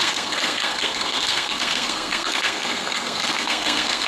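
Masala and freshly added spices frying in oil in an aluminium wok, sizzling with a steady, dense crackle.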